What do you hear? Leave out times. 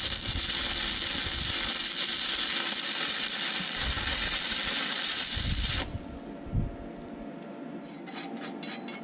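Stick welding arc crackling steadily on steel, in three runs.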